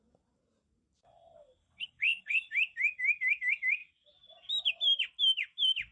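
Common iora singing: a quick run of about nine short down-slurred whistles, then four louder notes, each sliding steeply down in pitch. A soft low thump comes near the end.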